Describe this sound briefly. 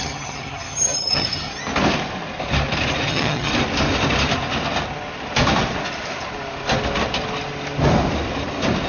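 Peterbilt 520 garbage truck with a McNeilus ZR body working at the curb: the engine runs under hydraulic load as carts are tipped and the packer cycles, with repeated clanks and knocks of metal and bins.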